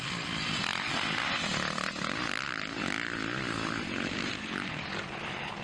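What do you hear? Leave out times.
Several motocross dirt bikes, two-strokes among them, revving hard and backing off as they climb and jump a dirt hill, the engine pitch rising and falling again and again.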